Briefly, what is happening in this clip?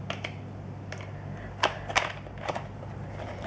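Irregular sharp plastic clicks and taps, a dozen or so, as a small screwdriver pries the clear plastic driveshaft cover off a Traxxas Slash 4x4 chassis.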